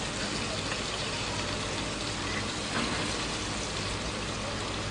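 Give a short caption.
Masala-coated fish frying on a shallow iron pan over a wood fire: a steady sizzle, with a few clicks of a metal spoon against the pan as the pieces are pressed and turned.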